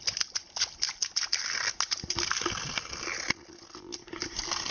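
Footsteps crunching through dry leaf litter and twigs on a forest path, many short sharp crackles, over a steady hissing rush of spring water running from a hose.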